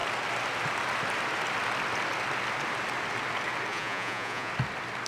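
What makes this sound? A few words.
applause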